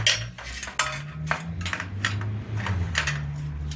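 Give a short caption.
Metal parts clicking and clinking at a bicycle's rear axle as the rear wheel with its Nexus hub is fitted back into the frame with its chain tensioners.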